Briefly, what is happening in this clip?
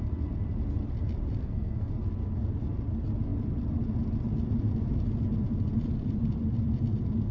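Cabin noise of an Airbus A350-900 at takeoff thrust from its Rolls-Royce Trent XWB engines: a loud, steady, deep rumble through the takeoff roll, liftoff and initial climb, with a low hum growing stronger in the latter part.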